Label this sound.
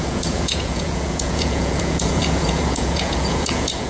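combination lock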